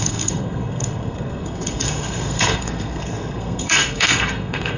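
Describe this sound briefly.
A few light clicks and clinks of costume jewelry being handled.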